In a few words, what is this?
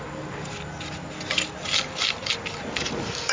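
newspaper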